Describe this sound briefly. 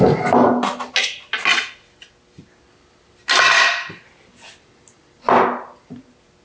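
Thick, hard oak boards being laid and knocked down onto a metal-topped workbench: a stretch of scraping and clattering.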